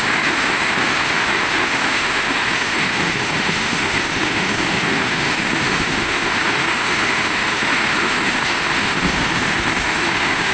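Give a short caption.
Heavy rain falling steadily, a dense even hiss that holds at the same loud level throughout.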